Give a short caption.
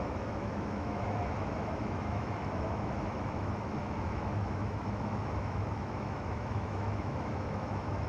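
Interior running noise of an MTR M-Train (Metro-Cammell electric multiple unit): a steady rumble of wheels and motors under the car.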